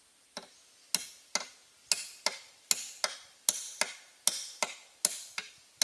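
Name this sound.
chopping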